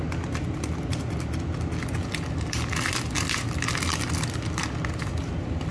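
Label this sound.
plastic bag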